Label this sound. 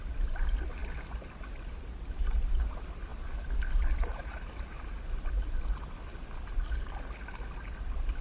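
kayak paddle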